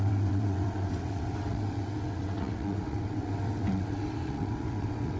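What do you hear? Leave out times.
Hitachi hydraulic excavator's diesel engine running steadily as the machine digs and swings through wet mud.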